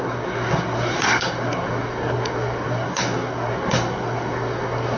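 Plastic snap clips of a laptop's case popping loose as a plastic card pries the top cover away from the bottom: three sharp clicks, the loudest about a second in.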